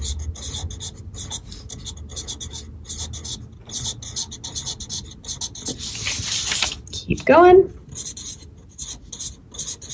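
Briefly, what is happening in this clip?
A black Sharpie marker drawing a chain of cursive A's on paper: a quick run of short, faint strokes.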